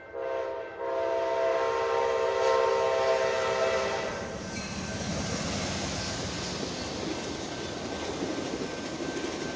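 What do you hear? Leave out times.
Amtrak Genesis diesel locomotive sounding its horn for a grade crossing: a long blast, a short one.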